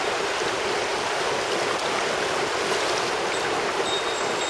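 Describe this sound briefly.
Shallow mountain stream flowing steadily over rocks and small rapids, an even, unbroken rush of water.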